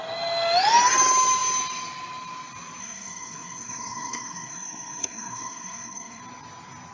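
Electric ducted fan of a 3S park-flyer RC jet whining. Its pitch climbs sharply about a second in as the fan spins up, loudest just after, then holds steady and grows fainter as the jet flies off.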